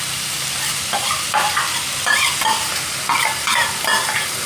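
Onions, tomatoes and green chillies frying in coconut oil in an aluminium kadai, a steady sizzle. From about a second in come about seven sharp metal clinks as ginger-garlic paste is scraped and tapped out of a steel bowl into the pan.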